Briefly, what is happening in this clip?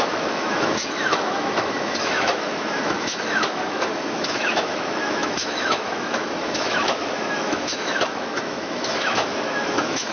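Steel bars clattering on a rolling mill's notched cooling bed as its mechanism steps them across.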